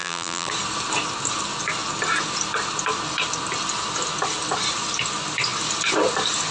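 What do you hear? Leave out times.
Chopped garlic frying in olive oil in a nonstick pan.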